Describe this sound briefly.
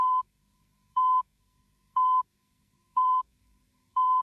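Countdown leader beeps on a video tape.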